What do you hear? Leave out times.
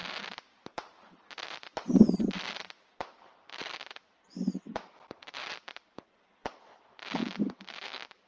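A consumer multi-shot firework cake firing from a product demo video's soundtrack.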